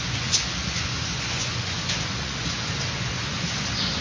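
Steady low hum and hiss, with a kitten eating rice from a metal bowl: one sharp click about half a second in and a few faint ones.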